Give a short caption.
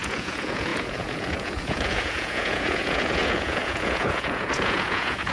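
Mountain bike riding a dirt trail: wind rushing over the microphone along with tyre noise, and frequent rattles and knocks from the bike over rough ground.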